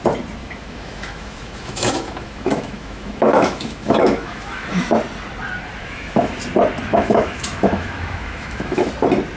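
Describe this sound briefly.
Irregular clinks and knocks of glass mason jars and kitchen items being handled as onion pieces are packed into the jars: about a dozen scattered taps.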